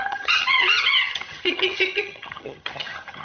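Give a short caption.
French bulldog puppy whining in repeated high-pitched squeals that glide up and down, excited by a chew toy held just out of reach in its package.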